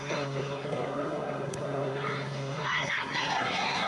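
A steady low machine hum, like a motor or engine running, continues throughout. Children's high-pitched voices call out across the field near the end.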